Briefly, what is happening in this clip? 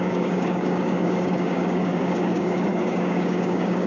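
Komatsu PC450 crawler excavator's diesel engine running steadily at working speed while the machine digs, a constant loud hum that barely changes.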